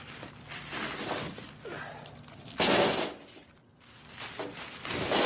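Plastic bags full of golf balls being handled: the plastic crinkles and rustles in uneven stretches, loudest about two and a half seconds in.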